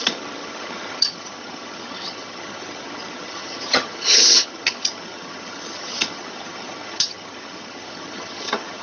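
Steel blade of a Mora bushcraft knife stroked across a Fallkniven DC4 pocket sharpener to take the burr off the edge: a few scattered short hissing scrapes and sharp clicks, the longest and loudest scrape about four seconds in.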